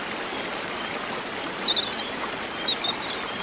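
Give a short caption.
Steady rush of flowing water, with short high bird chirps coming in a few scattered clusters.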